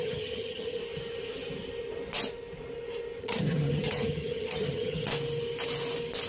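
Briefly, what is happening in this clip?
Stick-welding arc from a Daiden 300 A inverter welder running a 2.5 mm E6013 rod at 90 amps.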